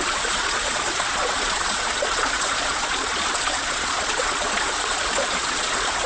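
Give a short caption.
Shallow mountain creek running over rocks and gravel.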